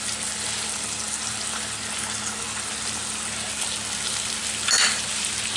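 Oil and spices sizzling steadily in a non-stick wok with red sauces just poured in. About four and a half seconds in there is a single short, sharp knock.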